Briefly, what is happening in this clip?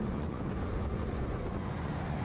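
Racing kart engine running hard under load, heard onboard, its pitch drifting slowly up and down as the revs change with the throttle.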